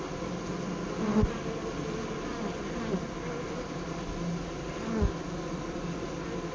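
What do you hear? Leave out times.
Honeybees buzzing close by at a hive entrance: a steady hum with wingbeat tones drifting up and down as bees fly past.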